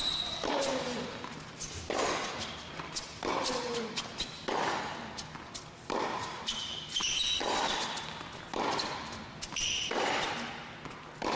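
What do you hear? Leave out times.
A tennis rally on a hard court.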